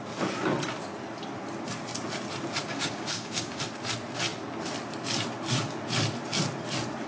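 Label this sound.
fish scaler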